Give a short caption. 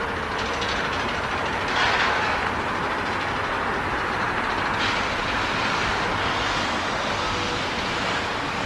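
Train running on the track.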